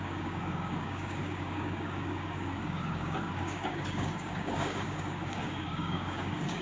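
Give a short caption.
JCB 3DX backhoe loader's diesel engine running under load while the backhoe arm digs soil.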